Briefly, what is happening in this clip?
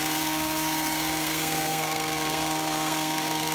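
Stihl two-stroke pole hedge trimmer engine running steadily at an unchanging speed, with a high buzzing hum and a hiss.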